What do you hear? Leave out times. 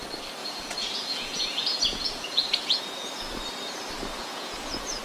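Forest ambience.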